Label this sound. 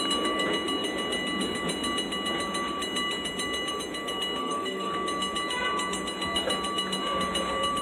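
crossing bell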